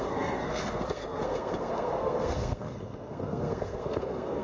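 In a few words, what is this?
handling noise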